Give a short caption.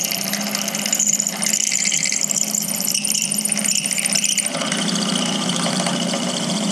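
Small milling machine's cutter plunging into a solid aluminium block.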